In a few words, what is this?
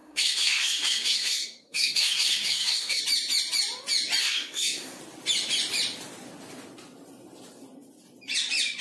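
parakeet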